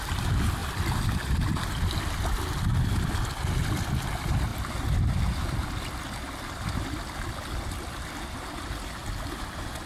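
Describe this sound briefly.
Dolphin robotic pool cleaner working at the waterline, its pump outflow churning the pool surface into a steady rush and splash of water.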